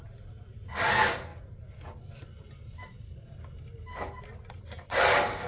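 Small RC car's tyres scrubbing and skidding on a vinyl floor as it turns and spins: two short rasping bursts about four seconds apart, with a few light ticks between them over a faint low hum.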